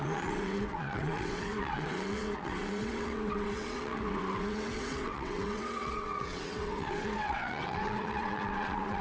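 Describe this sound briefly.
Turbocharged drift car's engine heard from inside the cabin.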